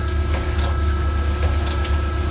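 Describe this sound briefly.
Sunnen CK10 power-stroking cylinder hone running, its stone head stroking up and down in an engine block's cylinder bore under a spray of honing oil: a first couple of strokes to check the cylinders.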